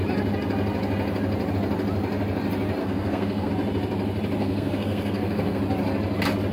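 Steady, even hum from the motor driving a roller ice-cream cart's spinning chilled drum, running at constant speed. A short click comes about six and a half seconds in.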